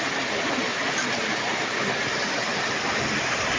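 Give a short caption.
Heavy rain with hail falling, a dense steady hiss.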